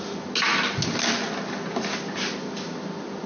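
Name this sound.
tabletop objects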